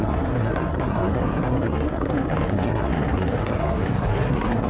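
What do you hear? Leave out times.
Onboard sound of a racing motorcycle at around 100 mph: a loud, steady rush of wind noise over the microphone.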